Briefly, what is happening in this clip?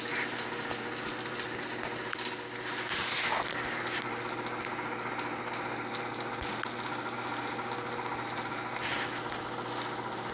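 Steady low background hum and hiss.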